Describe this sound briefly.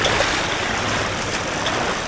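Wind buffeting the microphone and water rushing past the hull of a sailboat under sail, a steady noise with a few faint clicks.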